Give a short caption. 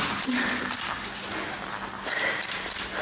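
Grappling fighters straining on a mat.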